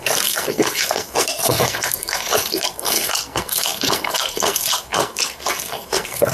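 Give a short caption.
Close-miked chewing of a mouthful of spring-vegetable bibimbap.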